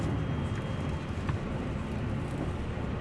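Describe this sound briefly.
Moving train heard from inside the passenger car: a steady, loud running rumble of wheels on track.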